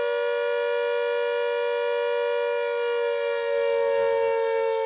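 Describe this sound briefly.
Castle Castings electric mechanical siren sounding two close tones together.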